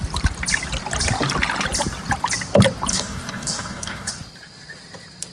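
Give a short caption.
Water rushing and slapping along the hull of an Old Town Discovery canoe under way.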